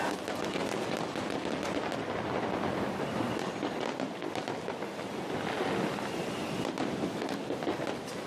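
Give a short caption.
Aerial fireworks display.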